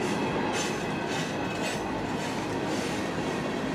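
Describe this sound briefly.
Freight train of open-top hopper cars rolling past close by: a steady rumble with wheels clicking over the rail joints.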